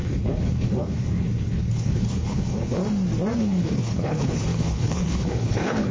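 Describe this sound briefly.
Loud superbike engines revved at a standstill.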